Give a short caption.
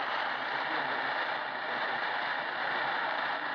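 Tecsun PL-680 portable radio's speaker giving a steady hiss of AM medium-wave static while tuned around 580 kHz, with no clear station audio coming through.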